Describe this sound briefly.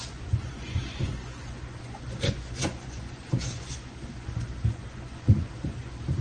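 Kitchen knife cutting green bell pepper on a wooden cutting board: irregular knocks of the blade on the wood, over a steady low hum.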